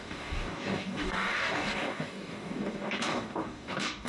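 Handling noise as a flat-screen TV is set back upright on a tabletop after cabling: a rustle of movement, then a few sharp knocks a little past two and a half and three and a half seconds in.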